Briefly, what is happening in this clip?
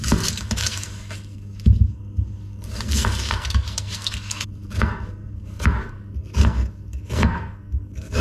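Chef's knife cutting through an onion onto a wooden cutting board: a few uneven strokes.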